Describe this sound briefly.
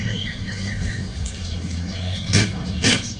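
Small birds chirping faintly in a mango orchard.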